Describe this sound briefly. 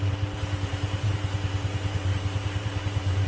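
Steady low electrical hum with a few faint higher tones on an air traffic control radio recording between transmissions.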